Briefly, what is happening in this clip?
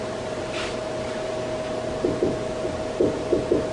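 Marker writing on a whiteboard.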